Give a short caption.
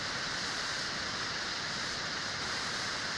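Creek in flood: fast, muddy whitewater rushing in a loud, steady, even noise.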